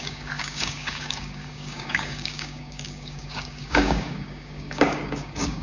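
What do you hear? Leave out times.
Slime being kneaded and pressed by hand, making many small sticky crackles and squishes.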